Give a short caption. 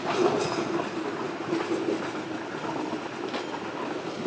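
Indian Railways passenger train running past close by: a steady rumble of steel wheels on the rails, with scattered clicks as the wheels cross rail joints.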